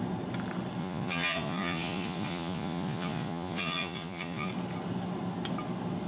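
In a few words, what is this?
cooking pan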